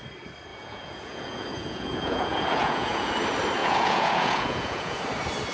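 Jet noise of four military jets in formation passing overhead, swelling from about one and a half seconds in to a peak around the middle and staying loud.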